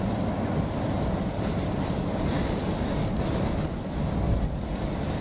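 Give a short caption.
Car cabin noise while driving on a wet road in hurricane wind and rain: a steady low rumble of tyres and engine, with wind and rain against the car.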